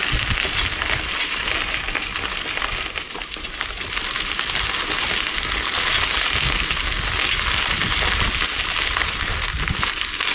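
Bicycle tyres rolling over a gravel track: a steady crunching crackle full of small ticks from the stones, over a low uneven rumble.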